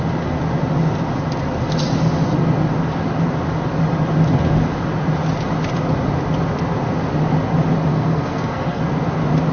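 Steady road and engine noise of a car driving along a highway, heard from inside the cabin, with a constant low hum.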